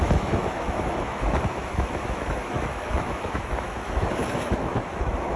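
Steady road and wind noise while driving beside a livestock truck: tyre and engine rumble from the traffic, with wind rushing over the microphone.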